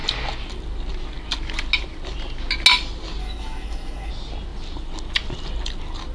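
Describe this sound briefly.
A person eating by hand.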